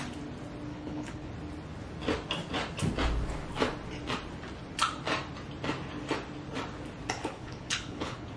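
A crisp bite into a raw cucumber, then crunchy chewing close to the microphone. The crunches come as many short, irregular crackles, thickest from about one and a half seconds in.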